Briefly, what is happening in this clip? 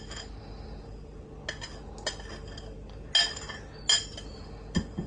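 Metal spoon clinking and scraping against a glass mixing bowl as granulated sugar is spooned out into a glass Kilner jar.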